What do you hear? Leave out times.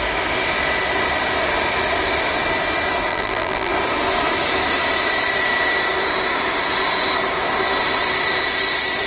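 Boeing 757's twin turbofan engines at taxi idle, a steady jet whine with high held tones over a broad rushing noise.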